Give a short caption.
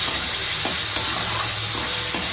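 Chopped tomatoes and onions sizzling in hot fat in a metal kadai while a metal spatula stirs and scrapes the pan.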